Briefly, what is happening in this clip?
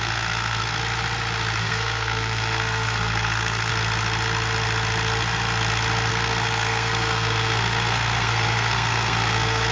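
Fiat 640 tractor's diesel engine working under load, pulling a disc harrow.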